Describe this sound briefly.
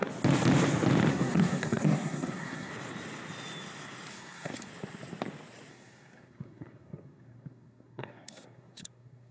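Fireworks going off: a sharp bang.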